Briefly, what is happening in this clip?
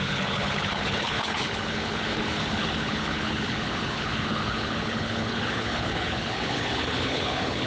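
A John Deere 2038R compact tractor's three-cylinder diesel engine running steadily as the tractor works its loader bucket across the ground.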